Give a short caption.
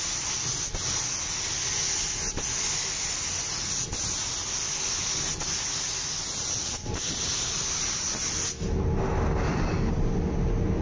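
Gravity-feed paint spray gun laying on a full wet coat of primer: a steady, loud hiss of compressed air and atomised paint.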